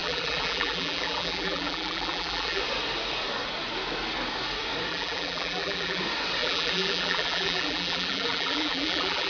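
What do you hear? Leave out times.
Hand-held hair dryer running steadily at close range during a blow-dry of long hair.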